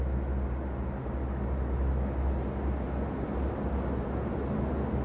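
A deep, steady rumble with a dense rushing noise over it, swelling slightly: a sound-design roar of the sea.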